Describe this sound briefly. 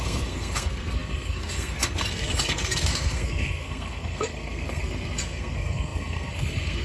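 Motor vehicle engine running steadily, with a few short knocks and clanks.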